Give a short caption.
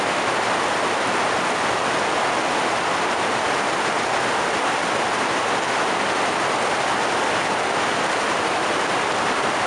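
River rapids rushing steadily over rocks, an even, unbroken roar of white water.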